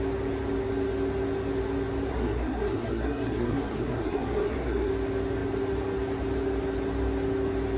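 Steady room noise: an even hiss and low hum with two steady low tones held throughout. The sine waves being played in the target office 35 m away cannot be heard here.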